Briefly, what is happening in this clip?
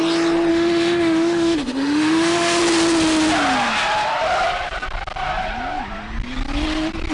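Drift car engine held at high, steady revs through a long slide, with several brief drops in revs and recoveries, over the hiss and squeal of the spinning rear tyres.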